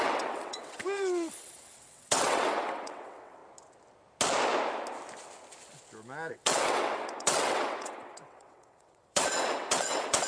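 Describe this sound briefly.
9mm shots from a Glock 19 Gen 4 pistol firing 115-grain ammunition at steel targets. Five spaced single shots come first, each with a long echoing tail, and a hit steel target rings between some of them.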